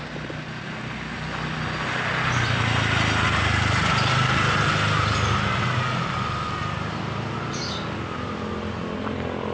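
Motor vehicle engine passing along a nearby road, growing louder to a peak about three and a half seconds in, then fading before rising again near the end.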